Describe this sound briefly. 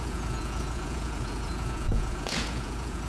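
An open-topped WWII military car drives up.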